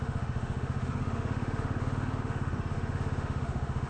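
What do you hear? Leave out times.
Royal Enfield Classic motorcycle's single-cylinder engine running steadily under way with a fast, even thump, close to the microphone.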